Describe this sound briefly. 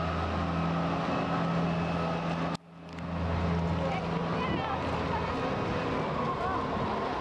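SANY reach stacker working a shipping container.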